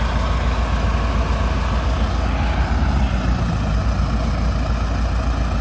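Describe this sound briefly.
Diesel engines of combine harvesters running steadily with a deep, low rumble.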